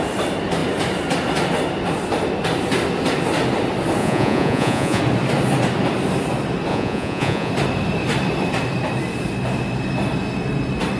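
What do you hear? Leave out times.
New York City Subway train pulling into an underground station and running past close by: a steady rumble of the cars with wheels clacking over rail joints.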